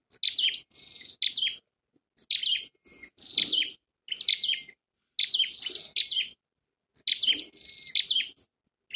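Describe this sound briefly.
Scarlet-backed flowerpecker calling as a decoy bird.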